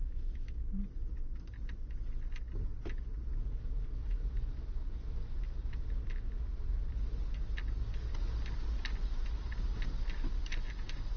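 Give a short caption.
Suzuki Jimny driving, heard as a steady low rumble of engine and road noise.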